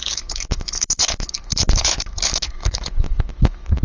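Foil wrapper of a baseball card pack crinkling and tearing as it is ripped open by hand: a run of crackly rustles with a few sharp clicks.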